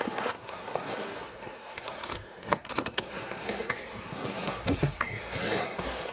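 Keys jangling with scattered clicks and knocks of handling inside a car, and two brief high beeps about four and five seconds in.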